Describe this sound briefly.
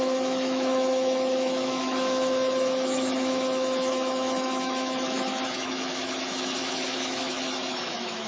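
CNC router spindle running with a steady whine while it cuts into a fibreboard sheet.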